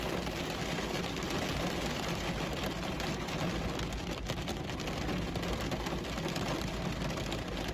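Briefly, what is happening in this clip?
Heavy rain falling on a car's roof and windscreen, heard from inside the car as a steady hiss.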